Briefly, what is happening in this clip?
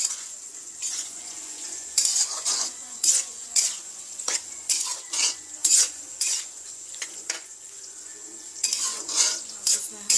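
Metal spoon stirring boiled chickpeas through a frying masala gravy in a kadai, with repeated clinks and scrapes against the pan over a steady sizzle.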